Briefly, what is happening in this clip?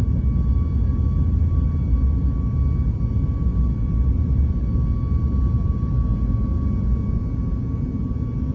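Airliner cabin noise on the takeoff roll: engines at takeoff power with a deep, steady rumble from the runway and a thin steady high engine tone.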